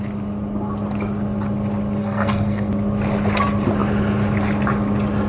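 Gloved hands pulling apart a tender smoked pork shoulder, with soft wet squishing and a few faint clicks of the meat over a steady low hum.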